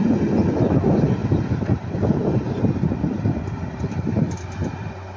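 Hitachi wheeled excavator's diesel engine running under load as the bucket digs into sand, a rough, uneven rumble that eases about three and a half seconds in, leaving a steady low hum.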